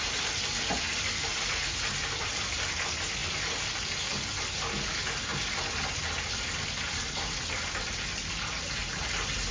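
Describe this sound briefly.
Breaded chicken pieces frying in hot oil in a pot: a steady, even sizzle.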